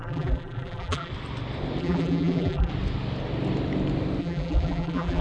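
Steady wind noise on the microphone over water moving along a kayak hull as it is paddled, with a few faint clicks.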